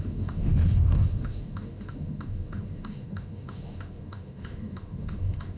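Low rumble of a car cabin on the move, with two heavy low thumps about half a second in, under a steady ticking of about three clicks a second.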